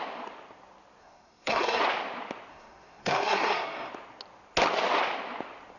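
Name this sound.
pistol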